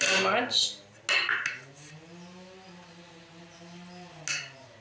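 Metal spoon clattering and scraping against metal pots and plates while food is served: a loud clatter in the first second, another shortly after, then a couple of single clinks near the end.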